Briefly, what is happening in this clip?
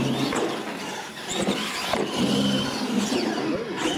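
Radio-controlled monster trucks racing on a hard indoor floor, starting suddenly at the launch: motors whining up and down with the throttle and tyres squealing, with several knocks as the trucks hit the ramps and obstacles.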